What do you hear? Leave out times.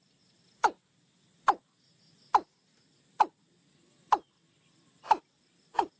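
Watercock calling: a long series of short, clipped notes, each dropping slightly in pitch.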